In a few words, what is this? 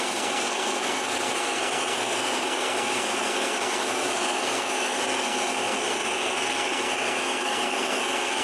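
combine harvester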